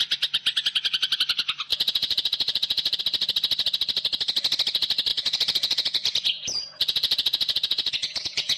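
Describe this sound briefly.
Sparrows chattering in long, very fast runs of loud chirps, the dense harsh calling of sparrows fighting.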